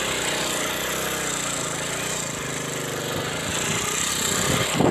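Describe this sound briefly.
Small motorcycle engine revving hard as the bike labours through soft sand.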